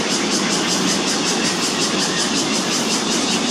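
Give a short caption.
Outdoor ambience.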